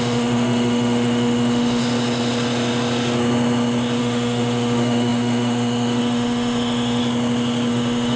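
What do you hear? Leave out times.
Wood lathe running with a steady motor hum while a turning tool cuts the spinning hickory.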